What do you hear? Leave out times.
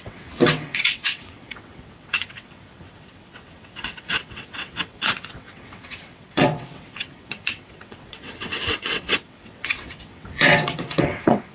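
Clear plastic shrink wrap being slit with a utility knife and torn and crumpled off a phone's cardboard box: scattered rustles and crackles.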